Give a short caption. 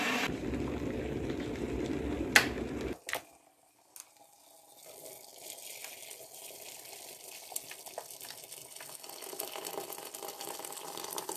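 Tap water pouring into an empty electric kettle.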